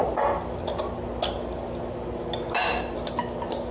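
A small glass jar clinking and clicking as it is handled and its lid is closed. There are several short clinks, the loudest a little under three seconds in.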